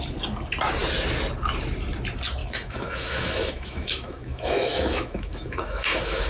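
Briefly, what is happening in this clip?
Two people eating momos with spoons: wet mouth sounds of chewing and slurping, with spoons clicking and scraping on glass dishes at irregular moments.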